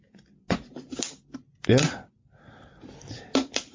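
Thin plastic water bottle crinkling with a few sharp crackles about a second in and again near the end.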